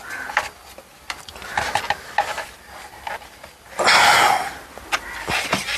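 Small clicks and handling noises from the plastic oil filler cap being screwed shut and the engine oil dipstick being drawn out, with a short rush of noise about four seconds in.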